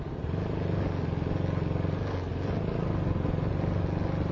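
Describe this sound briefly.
Motorcycle engine running under way at low speed, heard from the bike itself.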